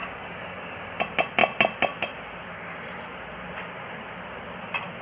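A glass bowl clinking against a steel mixer-grinder jar about seven times in quick succession, as mango pieces are tipped and tapped out into the jar, with one more clink near the end.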